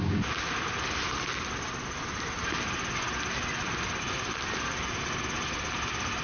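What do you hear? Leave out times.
Crickets chirring.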